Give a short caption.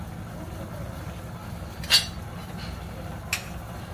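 Sharp clinks and taps of metal kitchen utensils, a dozen or so scattered through.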